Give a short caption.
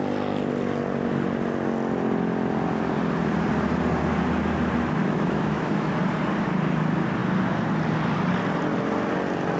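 Road traffic running steadily.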